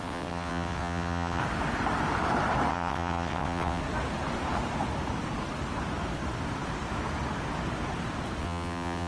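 Steady low rumble of vehicle engines and street traffic, with a louder stretch of noise about one and a half to three and a half seconds in and a couple of short clicks near its end.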